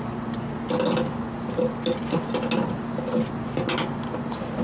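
Light metallic clinks and taps, about ten spread over a few seconds, as a braided flexible hose's nut is unscrewed and pulled off a chrome angle valve.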